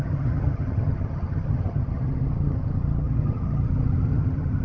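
Kawasaki W650's air-cooled parallel-twin engine running at a steady cruise while the bike is ridden, with wind and road noise on the rider's microphone.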